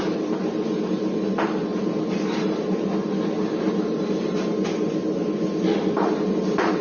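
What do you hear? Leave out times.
Chalk tapping and scratching on a chalkboard as a line of text is written.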